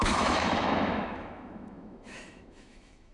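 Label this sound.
gunshot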